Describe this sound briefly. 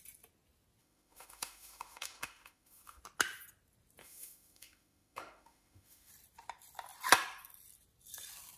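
Hands handling small containers and slime mix-ins over a glass dish: scattered clicks, taps and crackly rustles with silent gaps between.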